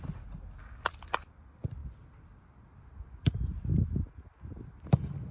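A football kicked on a grass pitch: several sharp strikes, two in quick succession about a second in, with running footsteps on the grass.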